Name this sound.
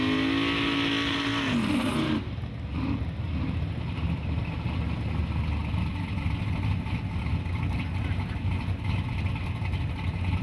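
truck engine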